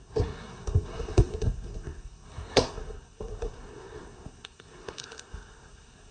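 Scattered light clicks and taps from multimeter test probes being set and held on the terminals of a large electrolytic capacitor, with soft handling noise. The sharpest clicks come at the very start and about two and a half seconds in.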